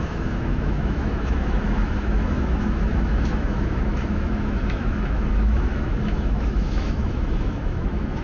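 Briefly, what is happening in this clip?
City street traffic: a steady hum of cars idling and passing.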